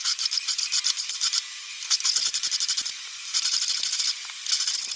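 Hand file rasping across the aluminium-alloy frame of a Beretta 92FS at the backstrap edges. A quick run of short strokes comes first, then three longer strokes of about a second each.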